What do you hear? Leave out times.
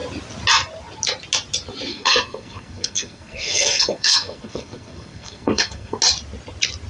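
Metal eating utensil clicking and scraping against a bowl while eating, in scattered irregular taps.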